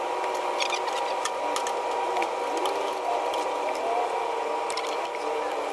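Steady hum of running air-conditioning machinery with a few held tones, with scattered light clicks and taps from hand work on the outdoor unit's wiring and valves.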